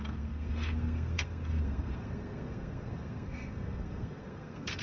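A few sharp metallic clicks of a wrench on the shifter cable bracket's jam nut, the strongest about one and a half seconds in. A low rumble runs under them and fades out after about two seconds.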